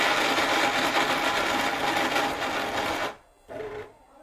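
Orpat 1200-watt mixer grinder's motor and blades running at full speed, mincing chunks of raw meat with a little water in a stainless steel jar. It runs for about three seconds, then cuts off suddenly as it is switched off.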